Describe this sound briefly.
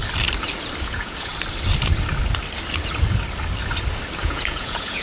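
Knife whittling a round red alder stick, with sharp scraping clicks of the blade on the wood. A songbird repeats a short descending phrase ending in a trill several times, over faint wind rumble.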